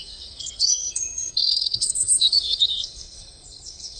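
Birdsong: high-pitched chirps, whistles and a quick trill, loudest in the middle and fading away near the end.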